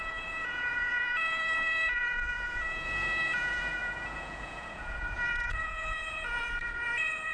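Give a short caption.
German two-tone emergency-vehicle siren (Martinshorn) sounding, stepping back and forth between two pitches.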